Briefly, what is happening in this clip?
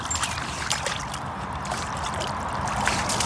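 Muddy water sloshing and splashing in irregular little strokes as a Bouvier des Flandres puppy wades in a shallow puddle, its head down in the water.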